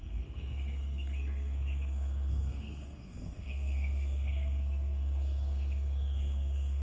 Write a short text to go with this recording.
Early morning atmosphere at a resort in Pai. Crickets, birds and all kinds of sizzling animals, but also some traffic going by in a distance. Slow and relaxing, though not out of the world.